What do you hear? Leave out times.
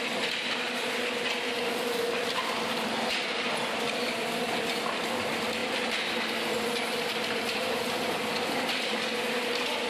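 Tunnel boring machine cutterhead turning and grinding through the shaft wall as it breaks through: a steady machine hum under continuous grinding and crushing of soil and concrete, with scattered small cracks.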